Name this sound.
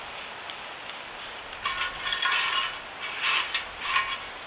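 handled objects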